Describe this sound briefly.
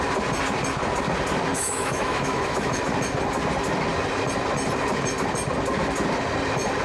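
Indian Railways passenger coaches passing close by at speed: a steady rumble and clatter of wheels on the rails.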